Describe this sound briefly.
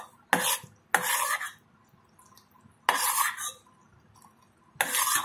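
Metal spoon scraping and clinking around a stainless-steel pot while stirring bubbling jaggery syrup as it cooks down toward a sticky, thread-forming consistency.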